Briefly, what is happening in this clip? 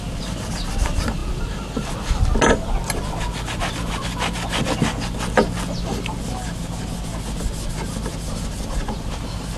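Cloth rubbing along steel pliers as they are hand-polished: a soft scrubbing with faint ticks as the metal shifts on the wood.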